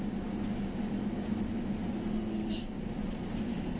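A truck's diesel engine droning steadily under way, heard from inside the cab. A short hiss comes about three-quarters of the way through.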